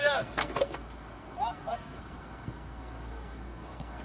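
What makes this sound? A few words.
football kick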